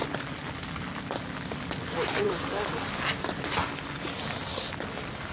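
Light rain: a soft, even hiss with a few sharp, irregularly spaced ticks of drops striking close by.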